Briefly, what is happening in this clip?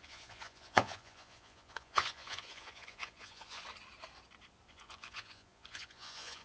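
Small cardboard ammunition boxes being handled by hand and set down on a concrete floor.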